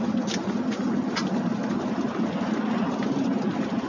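Steady road noise inside a moving car: tyres on a wet, slushy road over a low engine hum, with two sharp clicks about half a second and one and a half seconds in.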